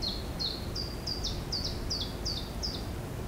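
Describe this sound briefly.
A small songbird singing.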